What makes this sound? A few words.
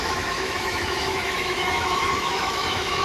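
train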